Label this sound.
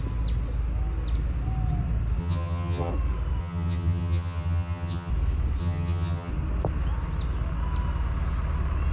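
bird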